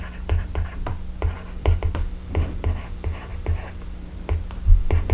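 Stylus tapping and sliding on a tablet's glass screen as words are handwritten: quiet, irregular ticks, a few each second.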